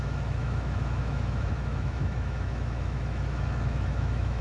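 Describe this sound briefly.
Heavy engine driving a sand-dredging water pump, running at a steady low drone. A steady hiss over it comes from the high-pressure hose jet washing the sand into slurry.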